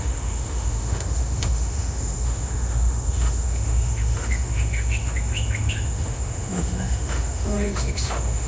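Steady, high-pitched drone of an insect chorus in the forest, with a low rumble on the microphone underneath. A few short bird chirps come in around the middle.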